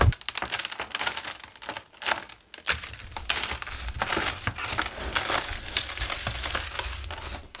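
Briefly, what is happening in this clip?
Hands digging and raking through coarse, granular bonsai soil around a root ball, a dense run of gritty crunching and scraping.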